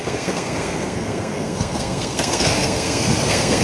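Surf washing onto the beach: a steady rushing noise that swells a little from about halfway through.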